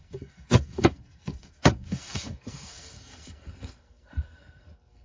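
A thin wooden shelf board knocking against the cabinet frame a few times, then scraping as it slides in to form the cabinet floor, with one last low knock as it settles.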